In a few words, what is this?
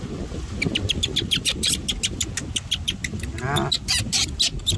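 monkey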